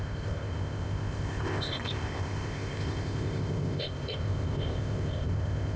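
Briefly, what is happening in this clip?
Motorbike engine running steadily at cruising speed, with a regular low pulsing, over road and wind noise.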